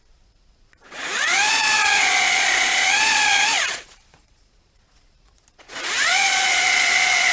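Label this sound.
pole saw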